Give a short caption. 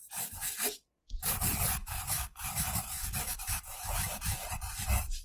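Handwriting on paper.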